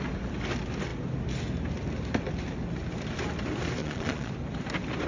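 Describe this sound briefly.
Supermarket interior ambience: a steady hiss of room noise with a few scattered clicks and clatters.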